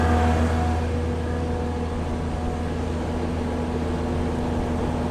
Combine harvester engine
Rec: C414, AB
QC, Canada